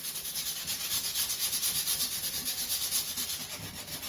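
Hand sanding with sandpaper: quick, even back-and-forth strokes rubbing through the dried lacquer and paint along the edge of a painted cabinet, distressing it to show the older ochre paint beneath.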